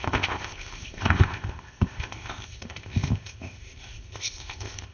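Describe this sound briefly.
Dyed gym chalk blocks being crushed and crumbled by hand: irregular dry crunches and crackles as chunks break apart and powder is rubbed between the fingers.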